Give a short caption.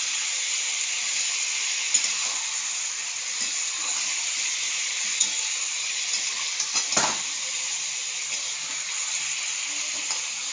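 Chicken pieces sizzling and bubbling in hot oil in a kadhai as the chicken's own water cooks out, a steady hiss.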